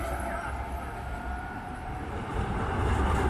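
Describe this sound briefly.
Tatra KT4 tram passing close.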